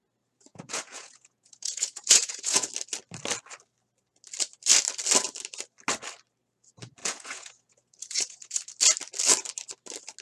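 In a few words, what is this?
card pack wrapper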